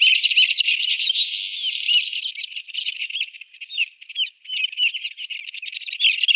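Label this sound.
birds and insects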